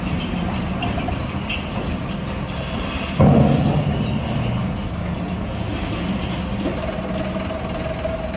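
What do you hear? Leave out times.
Heavy truck engine running steadily.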